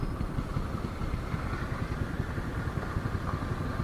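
Small pit bike engine running faintly and steadily, getting a little louder toward the end.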